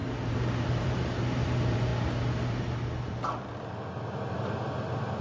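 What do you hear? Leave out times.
Steady hum of running HVAC fan machinery with a faint high whine.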